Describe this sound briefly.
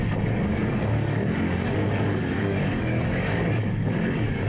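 Non-wing sprint car's V8 engine running hard in hot laps, heard from inside the open cockpit. It is loud throughout, its pitch rising and falling as the throttle comes on and off through the corners.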